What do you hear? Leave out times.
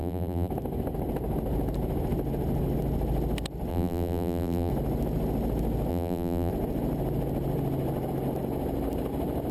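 Helicopter engine and rotor running steadily, heard from inside the cabin as it descends to land, with a steady low hum.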